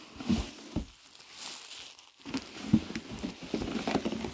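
Bubble wrap crinkling and crackling as a bubble-wrapped bundle of fan grilles is pulled out of a cardboard box, with a few soft knocks along the way.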